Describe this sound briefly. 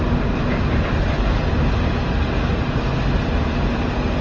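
A passenger-car ferry's diesel engines rumbling steadily as the ship manoeuvres in close, with a few faint steady tones over the rumble.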